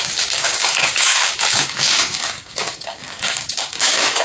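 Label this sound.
snack wrapper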